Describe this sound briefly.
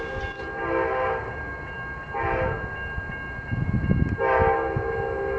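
Approaching train's multi-note air horn sounding a series of long and short blasts, the grade-crossing warning signal.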